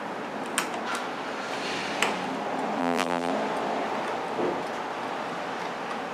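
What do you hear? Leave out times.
A wrench tightening a car battery's positive terminal clamp: a handful of light metallic clicks at irregular intervals over steady background noise.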